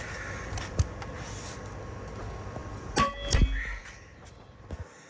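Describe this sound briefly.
Metal hand tools and parts being handled at a steel bench vise: scattered clanks, clinks and knocks.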